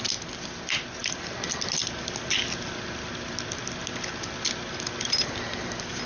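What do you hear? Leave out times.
Light metallic clicks and clinks at irregular intervals as a small barrel lock, its keys and a steel mounting plate are handled in the fingers.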